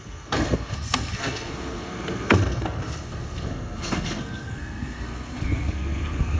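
An automated side-loader garbage truck setting a blue recycling cart back down at the curb. Several clanks and bangs from the lift arm and the plastic cart sound over the truck's low engine rumble. A steadily rising whine follows in the last couple of seconds.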